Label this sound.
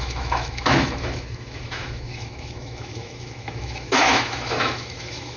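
knock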